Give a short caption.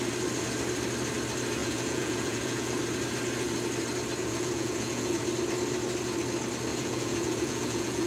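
Metal lathe running steadily, its spindle and drive giving an even hum, while a boring pass is taken in a pulley's mounting hub.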